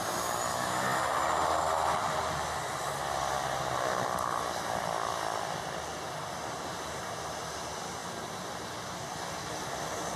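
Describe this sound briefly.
Turboprop aircraft engines: a steady propeller drone and turbine whine.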